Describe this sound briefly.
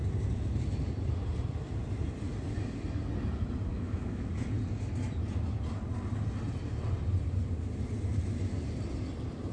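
Intermodal freight train passing at close range: a steady, loud rumble of steel wheels on rail with the clickety-clack of the cars, its brakes applied on the descent.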